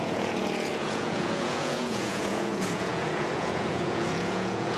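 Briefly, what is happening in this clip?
Engines of a pack of hobby stock race cars running hard around a dirt oval, several engines at once whose pitch rises and falls again and again.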